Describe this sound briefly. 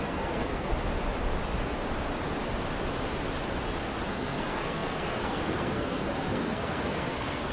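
Steady wind rushing over the microphone.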